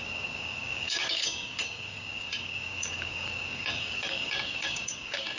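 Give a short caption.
Irregular metal clicks and clinks from a small latch pin being fitted into the metal tube frame of a game cart, over the steady, high chirring of night insects.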